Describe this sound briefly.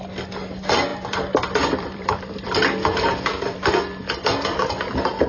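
Cane Corso licking and scraping the last of its food from a stainless steel bowl, with rapid irregular tongue licks and the metal bowl clanking and rattling in its stand, over a steady low hum.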